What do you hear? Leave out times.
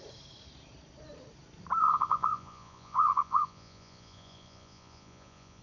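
Zebra dove cooing.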